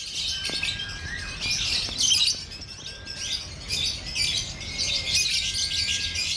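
Lovebird singing a long, unbroken run of rapid high chattering in the "konslet" contest style.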